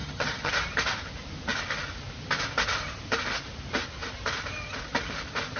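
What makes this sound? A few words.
chicken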